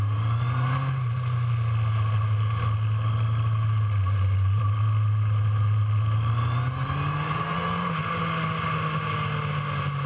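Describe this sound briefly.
Kawasaki ZRX1200's inline-four engine heard onboard while riding.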